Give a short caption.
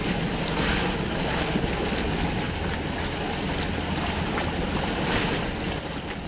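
Steady wind blowing across the microphone, with the sea washing around a small fishing boat and a constant low rumble underneath.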